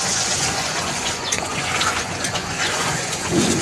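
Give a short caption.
Fish in mustard gravy simmering faintly in an aluminium kadai while a steel spatula stirs it, giving a few light clicks against the pan.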